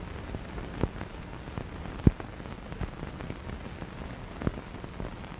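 A steady hiss with scattered crackles and sharp clicks, the loudest click about two seconds in.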